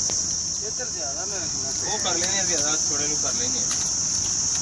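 Steady, high-pitched chorus of insects, a continuous shrill drone that does not let up.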